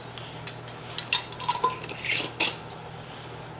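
Scattered clinks and light knocks of a small metal spoon and a glass jar against dishes on a stone countertop, with a brief ring of glass or china about halfway through.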